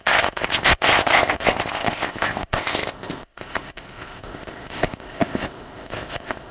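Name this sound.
card pack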